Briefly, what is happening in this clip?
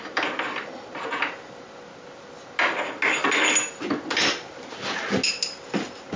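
Steel milling tooling being handled and fitted against the mini mill's spindle: an R8 collet and drawbar clinking and scraping, metal on metal. The sounds come in three clusters of quick clicks and rattles.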